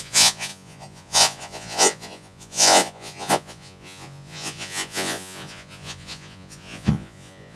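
Clear plastic shrink wrap being torn and pulled off a boxed album, in a series of sharp crackly rips and crinkles, the loudest in the first three seconds.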